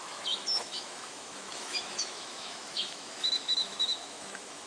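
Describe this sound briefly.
Small birds chirping and calling on and off, short high notes scattered throughout.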